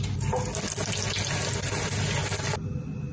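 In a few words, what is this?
frying oil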